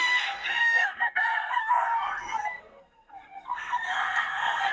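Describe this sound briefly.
Roosters crowing, several calls overlapping.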